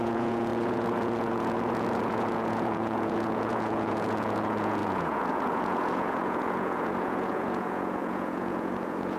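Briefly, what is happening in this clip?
Kawasaki Z750 inline-four motorcycle engine through Ixil underseat conical silencers, heard while riding.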